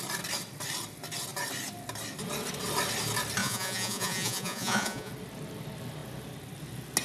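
Metal spoon stirring and scraping in a steel pan of boiling sugar syrup, which is bubbling and hissing as it boils down to one-thread consistency. The stirring stops about four and a half seconds in, leaving the bubbling, and there is one sharp click near the end.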